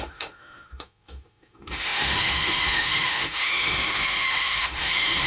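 Electric motor of a Mould King Tatra T813 8x8 Technic brick model driving the front-axle steering, the plastic gears crunching and creaking at the front axle; elsewhere the drivetrain runs smoothly. A few light clicks, then the motor runs steadily from about two seconds in, cutting out briefly twice.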